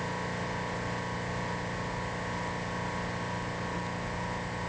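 Running chiller, a pretty loud machine, giving a steady drone made up of many steady hum tones that does not change.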